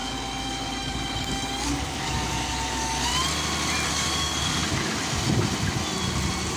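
Wheeled excavator's diesel engine and hydraulics running under load as the boom lifts an overturned tractor trolley. A steady whine rises in pitch about three seconds in.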